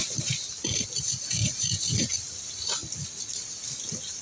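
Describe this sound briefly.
Digging in dry soil with a short hand tool: irregular scrapes, knocks and crumbling clods.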